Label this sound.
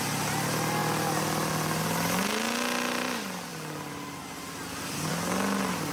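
truck engine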